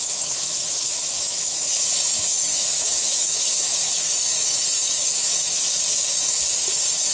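Kitchen faucet running steadily into the sink, a constant hiss of water.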